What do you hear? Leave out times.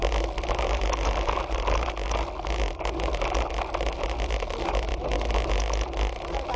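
Riding noise picked up by a GoPro on a road bike: wind rumbling on the microphone over tyre and road hiss on tarmac.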